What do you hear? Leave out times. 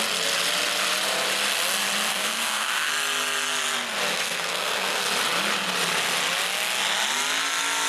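Engines of several demolition derby cars revving up and down over one another. Now and then there are sharp crashes as the cars hit each other.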